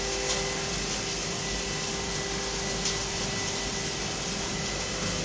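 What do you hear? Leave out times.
Sawdust airflow dryer running: a loud, steady rush of machine noise from its blower and ducts, with a few steady whining tones over it.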